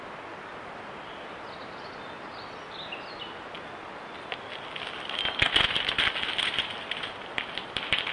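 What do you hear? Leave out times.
Wild birds chirping and calling on and off over a steady background hiss.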